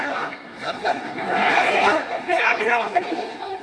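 Crowd chatter: many voices talking over one another at once, with no single clear speaker.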